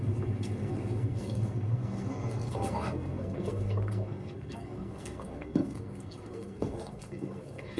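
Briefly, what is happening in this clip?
Close-up eating sounds from hand-eating rice with dal: chewing, lip smacks, and the wet squelch of fingers mashing rice into runny dal. Scattered short wet clicks.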